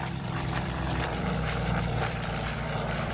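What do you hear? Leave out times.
Goodyear FG-1D Corsair's Pratt & Whitney R-2800 eighteen-cylinder radial engine and propeller running steadily in a low pass.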